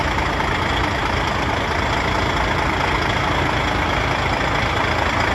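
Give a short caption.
DAF XF105's Paccar MX 460 six-cylinder diesel idling steadily, an even low rumble with no change in engine speed.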